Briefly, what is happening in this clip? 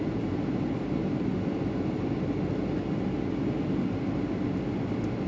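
Steady cabin noise inside a Boeing 737-300 in flight: its CFM56-3 turbofan engines and the rush of air, a constant drone with a steady low hum.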